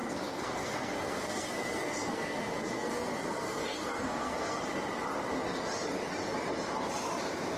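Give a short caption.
Southeastern electric multiple-unit trains running close by along the platform: a steady, loud rumble of wheels on rail, with scattered clicks and a faint high whine.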